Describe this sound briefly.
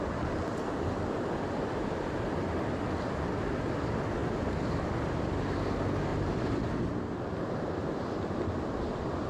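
Steady rushing of flowing river water, an even noise without a beat.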